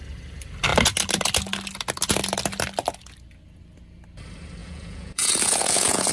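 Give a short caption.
A car tyre rolling slowly over small objects and crushing them, with several loud bursts of cracking and crunching plastic and splintering, over the low running hum of the car.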